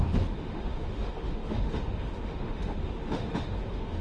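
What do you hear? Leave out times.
Cab-interior sound of the Derby Lightweight single-car diesel railcar M79900 'Iris' under way. A steady diesel and running drone is heard, with the wheels clicking over rail joints at irregular intervals.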